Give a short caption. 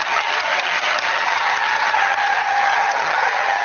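Studio audience applauding steadily, with voices over it.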